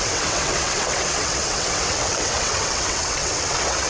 萊萊地質區, Gongliao District - Rocks and waves
Rocks and waves
Zoom H6 MS+ Rode NT4